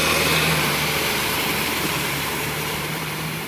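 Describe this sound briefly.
Kubota M6040SU tractor's diesel engine running under load as it drags a rotary tiller through deep paddy mud.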